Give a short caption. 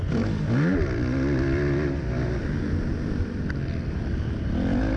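Racing ATV (quad) engine heard up close from the machine, revving hard and falling off again and again as the throttle is worked through the corners and straights of a motocross track.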